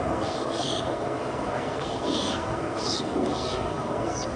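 Birds calling: short, harsh high calls, mostly in pairs about once a second, with a couple of quick curved whistled notes near the end, over a steady low rumble and hum.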